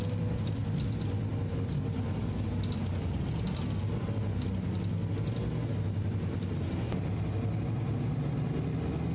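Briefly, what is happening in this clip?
Steady low engine drone and road rumble of a moving bus, heard from inside the cabin, with occasional faint ticks.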